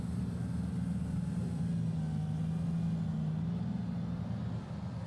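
Kubota tractor's diesel engine running steadily at a held speed while driving its snowblower, a constant engine hum over the rushing noise of the blower.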